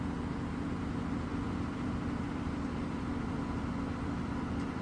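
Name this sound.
truck engine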